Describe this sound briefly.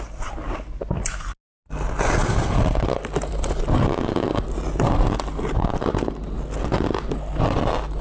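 A person biting and chewing a slab of white, snow-like frost ice close to a clip-on microphone.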